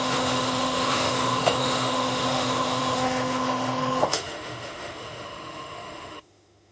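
Vintage Karger metal lathe running with a steady motor and gear hum while a twist drill sits in the spinning metal bar, barely cutting. About four seconds in there is a click and the sound drops much quieter, then cuts to silence near the end.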